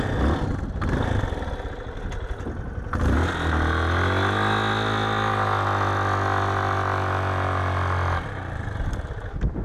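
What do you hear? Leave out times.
Yamaha XTZ 250 Ténéré's single-cylinder engine revving hard as the motorcycle climbs a soft sand dune, its pitch rising and falling with the throttle.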